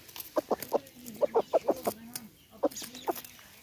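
Black Cochin chickens clucking in short runs of quick notes, four or five runs with pauses between them.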